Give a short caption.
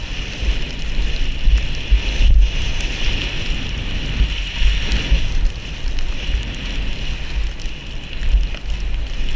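Skis running through deep powder snow, a steady hiss of snow, with gusts of wind buffeting the microphone and irregular thumps as the skier turns and hits bumps.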